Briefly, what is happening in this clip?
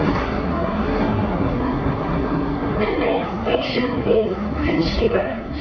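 London Underground S Stock train heard from inside the carriage, running through a tunnel: a loud, steady rumble of wheels and running gear.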